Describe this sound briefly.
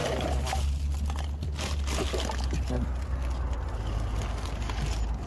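Thin plastic bag crinkling and rustling as it is handled and emptied, with scattered light clicks and knocks of plastic bottles and tubes landing on the pavement.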